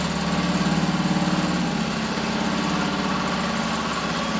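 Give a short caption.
Drill spinning a 1-1/4-inch hole saw as it cuts into a stainless steel sink deck: the motor runs steadily under load.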